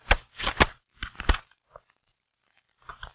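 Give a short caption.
Sheets of paper being fed into a typewriter and turned in on the platen: paper rustling with the clicking of the platen and paper bale. It comes in separate bursts.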